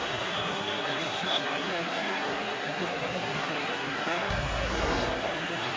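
Stadium crowd noise from a football broadcast: a steady din from the stands, with a brief low rumble about four and a half seconds in.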